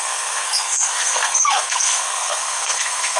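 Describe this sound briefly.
Dogs whimpering and whining faintly in short, squeaky cries.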